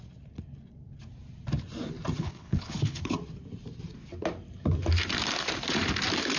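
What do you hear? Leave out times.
White packing paper crinkling and rustling as it is unwrapped from around a box by hand.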